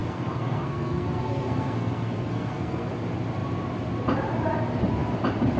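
Inside a JR 205-series electric commuter motor car under way: steady traction-motor whine over the rumble of the wheels on the rails. In the second half the wheels knock over rail joints a few times.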